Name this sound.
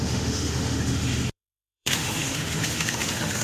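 running water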